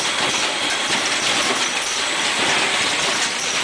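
Automatic blister sealing and cartoning machine running: a steady, dense mechanical clatter of its pneumatic cylinders and moving parts.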